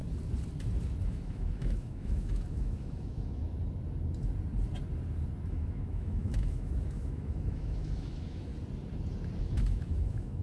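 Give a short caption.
Steady low rumble of a car driving on wet pavement, heard from inside the cabin: engine and road noise.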